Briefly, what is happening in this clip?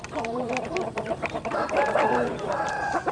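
A flock of chickens clucking as they feed, over many quick clicks of beaks pecking grain from a plastic trough.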